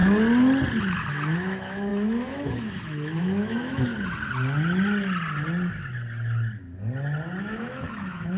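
Sports car being drifted: its engine revs up and down about once a second while its tyres squeal continuously.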